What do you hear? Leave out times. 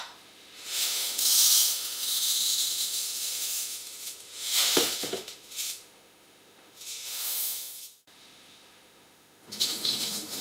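Kitchen tap water running on and off into a stainless steel pot as it is rinsed and swirled.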